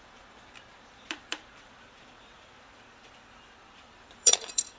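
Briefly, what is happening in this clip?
Kitchenware handled on a countertop: a few separate knocks and clicks.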